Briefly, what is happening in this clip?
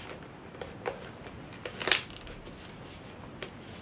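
A sheet of paper being folded by hand on a tabletop, its creases pressed flat with the fingers.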